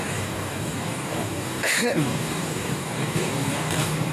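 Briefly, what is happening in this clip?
A steady low mechanical hum.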